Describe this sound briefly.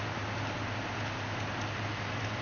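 Steady low hum of an idling vehicle engine under a constant outdoor noise.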